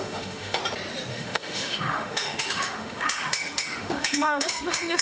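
Kitchen clatter: pots, dishes and utensils clinking and knocking, a quick run of sharp clinks through the second half.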